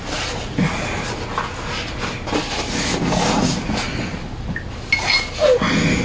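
Paper kitchen towel rustling softly as it is handled and folded, with a couple of light clinks about five seconds in.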